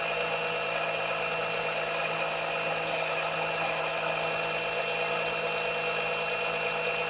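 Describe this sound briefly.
Small electric oil-extraction suction pump running with a steady hum and whine, labouring to draw thick 10W-40 engine oil.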